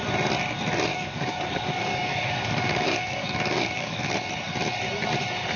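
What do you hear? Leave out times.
Electric mixer whipping pancake batter, its motor running with a steady, even whine over a rough rumble.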